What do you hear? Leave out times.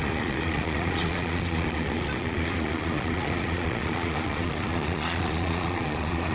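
Diesel cattle-truck engines running and manoeuvring, a steady low rumble, with a few brief knocks and clicks.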